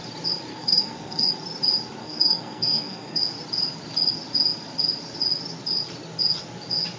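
A cricket chirping in an even rhythm, about two short high chirps a second, over a faint low hum.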